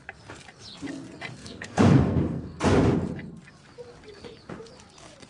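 A climbing perch being scraped against a boti blade: scratchy clicks and rasps. About one and a half and two and a half seconds in come two louder rushes of noise, each about half a second long.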